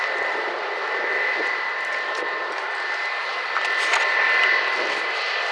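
Airbus A320's IAE V2500 turbofan engines running as the airliner rolls along the runway. It is a steady rushing noise with a high, even whine, a little louder about three and a half to four and a half seconds in.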